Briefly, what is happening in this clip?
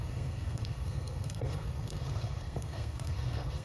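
Wood fire burning in the firebox of a clay stove, with irregular sharp crackles and pops over a low steady rumble.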